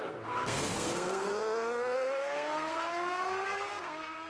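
Motorcycle engine accelerating hard. Its pitch climbs steadily for about three seconds, then drops suddenly at a gear change about four seconds in and holds lower.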